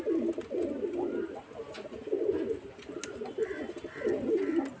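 Several Andhra high-flyer pigeons cooing continuously, many low coos overlapping one another.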